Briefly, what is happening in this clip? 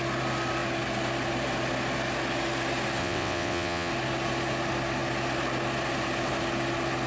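Diesel engine of a sugarcane grab loader running steadily under load as it swings and lifts cane.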